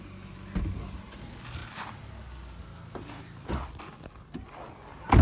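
Knocks and shuffling of someone climbing out of a car over a low hum, then one loud thump near the end: the car door being shut.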